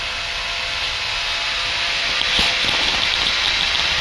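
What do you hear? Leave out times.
Small electric fan running steadily, a constant airy hiss with a faint hum.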